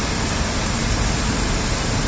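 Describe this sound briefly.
Steady rush of falling water from the Fountain of Wealth's central jet and ring of water curtains splashing into the basin.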